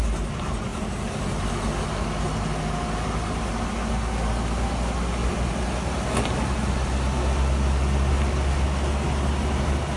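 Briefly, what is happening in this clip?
1976 Land Rover Series 3's 2.25-litre petrol four-cylinder engine running through a newly fitted exhaust while driving.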